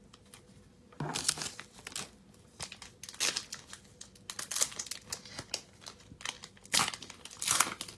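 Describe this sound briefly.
Foil Pokémon booster pack wrapper being torn open and crinkled.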